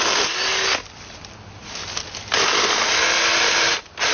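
Black & Decker Alligator battery-powered lopper chainsaw running in three short bursts as its chain cuts into branches, the electric motor whining steadily under the cutting noise, with brief pauses between bursts.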